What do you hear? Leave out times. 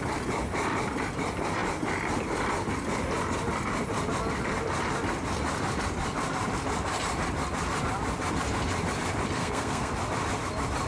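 Rack-railway steam locomotive pulling its train away uphill.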